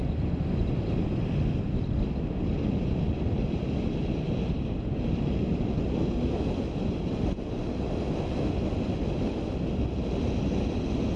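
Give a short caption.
A vehicle on the move: steady, loud road and engine noise that holds an even level throughout.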